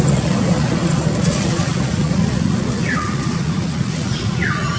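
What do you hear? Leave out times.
A steady low rumble runs underneath.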